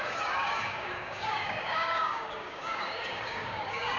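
Game-floor sound of women's college basketball: a ball dribbled on the hardwood court and several short high squeaks from sneakers as players cut, under faint voices from the players and crowd.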